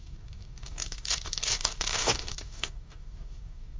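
Trading-card pack wrapper being torn and crinkled open by hand: about two seconds of ripping and rustling, starting about a second in.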